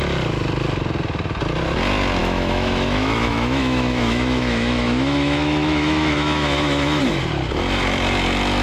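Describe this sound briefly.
Yamaha YFZ450R sport quad's single-cylinder four-stroke engine revving up and down, its pitch rising and falling.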